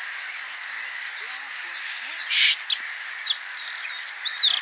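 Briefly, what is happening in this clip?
A sedge warbler singing in reeds.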